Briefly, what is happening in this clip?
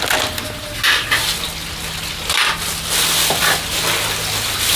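Irregular clinks and knocks of kitchen dishes and utensils, a handful of sharp ones standing out, over faint water sounds.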